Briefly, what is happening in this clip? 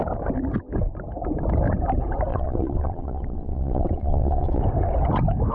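Shallow sea water sloshing and washing around the camera.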